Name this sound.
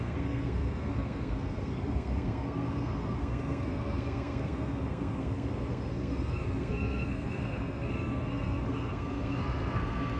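engine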